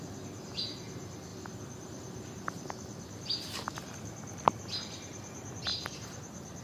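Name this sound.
birds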